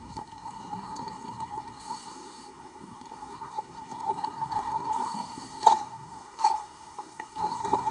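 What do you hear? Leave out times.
Uneven underwater bubbling and gurgling of scuba divers at work, with irregular bursts.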